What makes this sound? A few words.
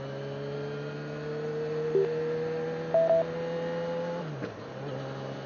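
motorcycle engine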